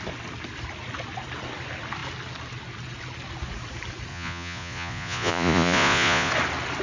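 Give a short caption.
Swimming-pool water lapping and sloshing.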